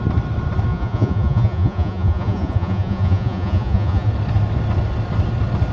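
ChME3 diesel shunting locomotive's engine running steadily in a low rumble as it pulls a freight train slowly toward the listener.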